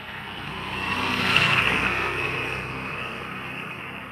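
A motorcycle passing close by: its engine grows louder to a peak about one and a half seconds in, then fades away.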